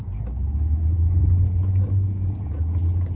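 Steady low hum of an idling vehicle engine heard from inside the cab, with a few faint ticks over it.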